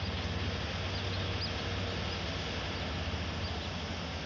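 Heavy diesel engine idling, a steady low hum, with a few faint short high chirps in the first couple of seconds.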